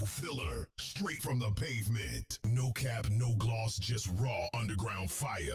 Speech > Solo speech
Hip Hop Style DJ Drops
Here is free dj drops with a Rap, Hip Hop and urban attitude for all djs to use on their next dj set or gig.